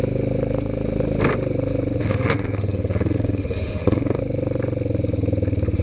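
ATV engine running while riding a rough trail, with a few sharp knocks and scrapes about one and a half, two and a half and four seconds in. Near the end the engine note settles into an even, throbbing pulse.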